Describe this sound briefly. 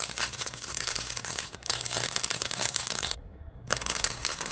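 Electric arc welding on the sheet-metal cab of a 1948 Willys truck: three bursts of crackling arc, a short one.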